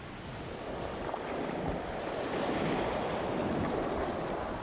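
Ocean surf breaking and washing up the beach, swelling louder through the first few seconds and then easing a little, with wind buffeting the microphone.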